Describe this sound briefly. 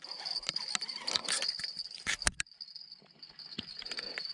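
Insects chirring steadily on one high note, with irregular sharp clicks, knocks and rustles from a baitcasting rod and reel being handled.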